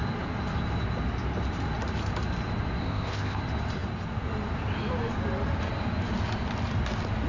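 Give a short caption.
Steady loud rumble of food truck kitchen machinery running, with a faint high whine held throughout. A few light clicks from the tongs and foam containers, and faint voices in the background.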